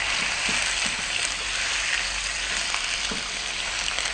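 Chunks of lamb sizzling steadily in hot olive oil in a non-stick pan as they are seared, stirred and turned with a wooden spatula.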